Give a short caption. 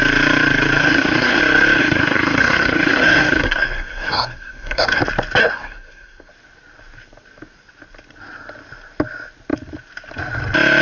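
Dirt bike engine running and revving, its pitch rising and falling with the throttle.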